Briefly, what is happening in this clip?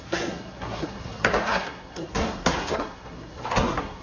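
Dishes and ware knocking and clattering in a dishwashing station.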